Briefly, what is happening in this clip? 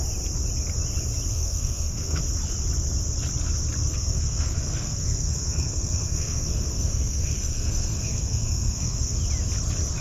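A steady, high-pitched chorus of insects such as crickets, with a low rumble underneath.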